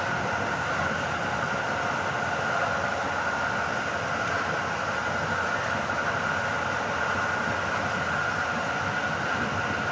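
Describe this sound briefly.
A PKP Intercity train running at speed, heard from inside the carriage: a steady rolling rumble and hiss of wheels on rail, with a constant high tone held above it.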